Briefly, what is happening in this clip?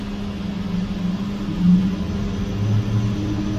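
KONE traction lift car travelling down.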